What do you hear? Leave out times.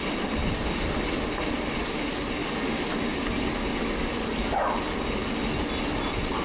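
Mountain bike riding down a dirt trail.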